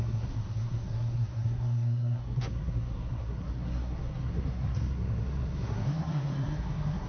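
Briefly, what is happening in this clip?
Engine and road noise of a moving vehicle heard from on board.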